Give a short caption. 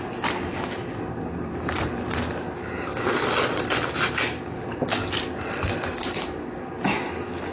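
Boiled crawfish being cracked and peeled by hand: scattered snaps and crackles of shell.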